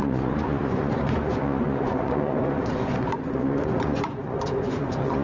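Steady outdoor rumble of distant traffic, with a few sharp smacks of a rubber handball being hit and striking the wall in a rally, about three and three and a half seconds in.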